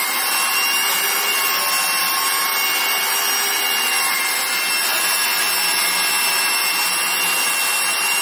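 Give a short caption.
Electric angle grinder with a polishing pad running steadily and rubbing over a marble slab: a constant motor whine over the scrub of the pad on stone.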